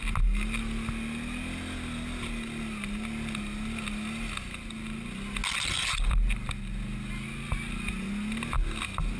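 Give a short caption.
Can-Am Outlander 500 XT ATV engine working hard uphill, its pitch rising and falling with the throttle.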